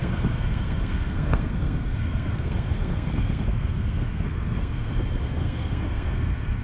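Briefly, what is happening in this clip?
Steady rumble of a moving vehicle on a paved road.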